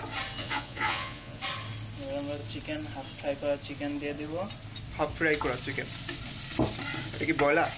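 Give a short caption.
Metal spatula stirring and scraping chopped onions and green chillies frying in oil in a nonstick pan: repeated sharp clacks of the spatula on the pan over a steady sizzle.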